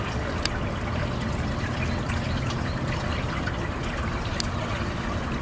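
Small brook trickling steadily over stones in its rock-lined channel, with a sharp tick about half a second in and another about four and a half seconds in.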